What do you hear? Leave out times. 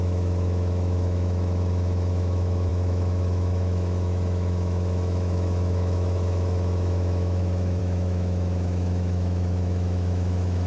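Light aircraft's piston engine and propeller heard from inside the cockpit.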